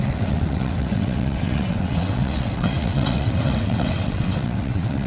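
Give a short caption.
Union Pacific intermodal freight train rolling past: a steady rumble of wheels on rail.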